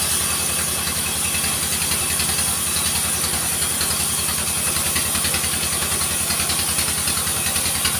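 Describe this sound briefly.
Engine of a small portable log sawmill running steadily.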